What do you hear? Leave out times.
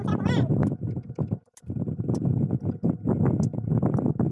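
Close-up chewing and crunching of unripe green mango slices.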